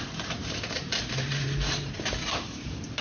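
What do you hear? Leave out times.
Scissors cutting through folded construction paper: a series of faint, irregular snips with light paper rustle.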